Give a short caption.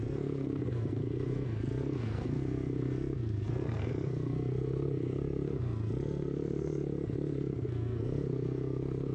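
Dirt bike engine running under way on a rutted dirt track, its note dipping briefly again and again as the throttle is rolled off and on, with rattles from the bike over the ruts.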